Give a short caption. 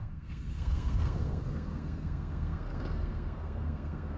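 Steady low rumble and hum of city traffic and machinery in the open air.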